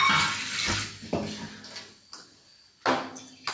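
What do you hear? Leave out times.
Water running from a handheld spray head into a metal wash basin.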